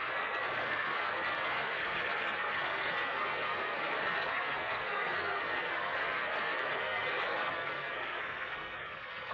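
Theatre audience applauding, a dense steady clapping that starts suddenly and thins slightly near the end.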